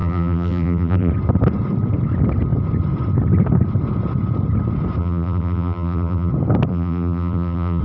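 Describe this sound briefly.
Wind buffeting the microphone over the steady rumble of a vehicle travelling along a road, with a thin steady whine throughout and a few brief louder swishes.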